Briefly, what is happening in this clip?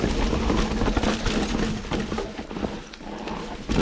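Mountain bike being ridden over gravel and rocky forest trail: tyres crunching and rolling, wind rushing over the microphone, and the bike knocking and rattling over bumps.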